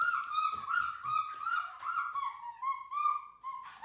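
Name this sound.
dog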